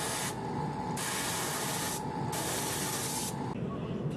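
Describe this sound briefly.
Airbrush spraying paint in short bursts.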